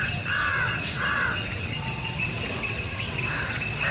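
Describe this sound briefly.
Outdoor insect chorus buzzing steadily at a high pitch.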